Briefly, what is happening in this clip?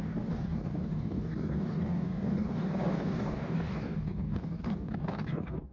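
Launched roller coaster ride heard from the front seat: a loud, steady rumble of the train running on its track, with rushing air.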